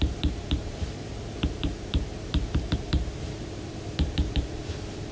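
Stylus tip tapping and clicking on a tablet's glass screen during handwriting: faint, sharp ticks in short irregular runs with pauses between them.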